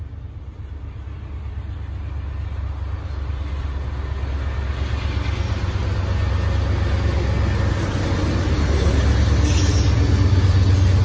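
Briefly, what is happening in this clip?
Low rumble of an approaching vehicle, growing steadily louder throughout.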